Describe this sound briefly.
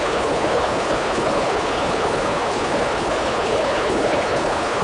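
Homemade bang-box detonating over and over: a butane-oxygen charge fired by auto-ignition in a combustion chamber closed by a spring-loaded Deutz engine inlet valve.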